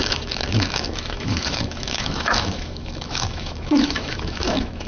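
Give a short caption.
Crisp giant fried puri (fuchka) shells cracking and crunching as several people bite into them and chew with their mouths full, in irregular crackly bursts.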